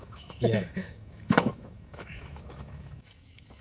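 Insects (crickets) chirring steadily at a high pitch, fading out about three seconds in. Two sharp knocks about half a second and one and a half seconds in, with small clicks of handling.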